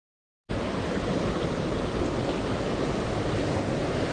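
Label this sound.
stream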